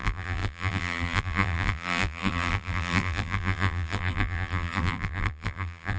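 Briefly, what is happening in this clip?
Arctic Cat 500 ATV's single-cylinder four-stroke engine running as the quad is ridden over rough gravel-pit ground, with heavy wind buffeting and jolts on the helmet camera's microphone.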